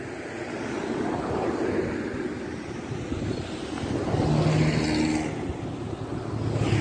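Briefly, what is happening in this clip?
Motor vehicle traffic passing: engine sound swells and fades.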